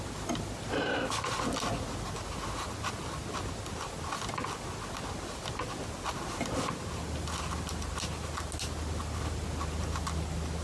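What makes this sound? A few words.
paintbrush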